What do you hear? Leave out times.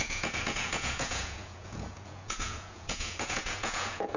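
Knocks, clacks and scraping of an electric motor's finned housing and end cover being fitted together by hand over the shaft and bearing during reassembly.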